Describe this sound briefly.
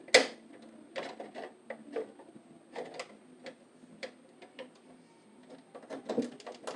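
Irregular clicks, taps and scrapes of hands working wire and tools inside a metal breaker panel.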